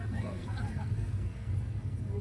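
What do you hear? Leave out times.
Steady low rumble of an LHB passenger coach running at high speed, about 130 km/h, heard from inside the coach, with passengers' voices murmuring underneath.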